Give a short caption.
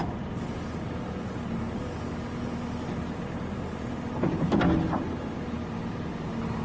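JCB 3DX backhoe loader's diesel engine running steadily while the backhoe arm and bucket are worked, with several sharp clanks.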